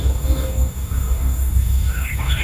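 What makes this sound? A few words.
bird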